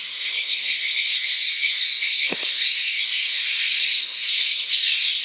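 Dense, steady chirping of many swiftlets filling a swiftlet house's roosting room, a continuous high-pitched twittering wash with no breaks. One short knock just before halfway.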